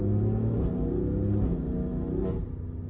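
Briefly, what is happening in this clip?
BMW S55 twin-turbo inline-six heard from inside the cabin, accelerating under throttle.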